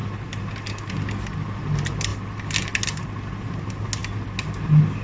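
Clear plastic pocket pages of a trading-card binder crinkling and clicking as Match Attax cards are handled and slid into the sleeves, in many short crisp crackles over a steady low hum. A short low thump about five seconds in.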